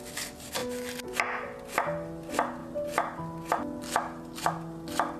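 Chef's knife slicing the white stalk of a Korean leek on a wooden cutting board: even chopping strokes about two a second, starting about a second in.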